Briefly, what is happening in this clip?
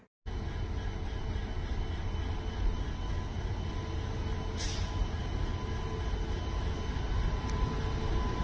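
Indian Railways electric locomotive hauling a passenger train close past: a steady heavy rumble of wheels on rail that slowly grows louder as it comes by.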